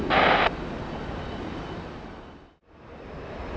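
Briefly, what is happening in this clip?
Steady aircraft engine noise at the airport.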